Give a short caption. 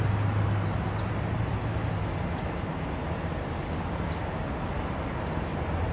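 Car engine and road noise heard from inside the cabin.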